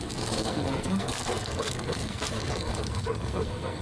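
A large dog panting quickly and steadily, about three to four breaths a second.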